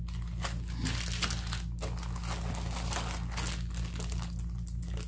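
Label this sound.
plastic wrapping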